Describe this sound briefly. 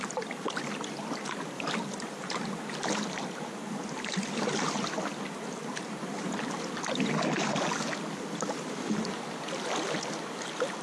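Paddle strokes in river water from a canoe or kayak.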